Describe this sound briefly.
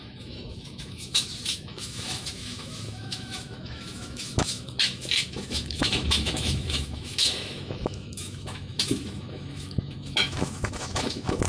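Knives cutting and peeling fresh cassava roots, giving irregular sharp knocks and scrapes. Chickens cluck in the background.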